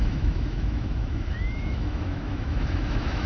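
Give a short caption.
Wind buffeting the microphone in flight.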